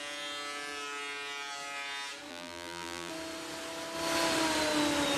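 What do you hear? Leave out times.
Metabo benchtop thickness planer running with a steady whine.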